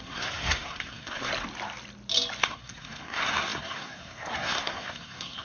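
Hands squeezing and turning mustard greens in liquid in a stainless steel bowl: wet squelching and sloshing that comes in irregular swells, about one a second.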